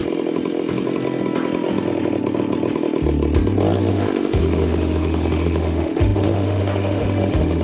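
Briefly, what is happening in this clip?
Stihl 038 Magnum II chainsaw's 72 cc two-stroke engine running on its first fuel in many years.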